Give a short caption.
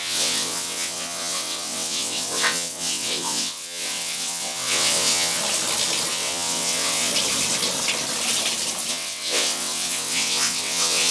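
Water running and splashing in a bathtub as a soap figure is washed by hand.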